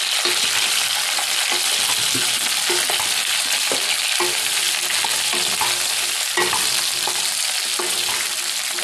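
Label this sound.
frying vegetables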